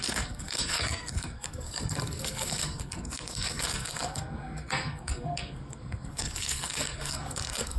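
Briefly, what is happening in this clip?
Foam slime packed with tiny beads being squeezed, stretched and pulled apart by hand, giving an irregular run of crinkly crackles and pops, a few of them sharper and louder.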